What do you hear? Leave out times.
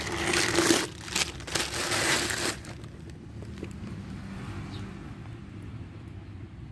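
A leather sling bag being handled: a few sharp clicks from its metal hardware.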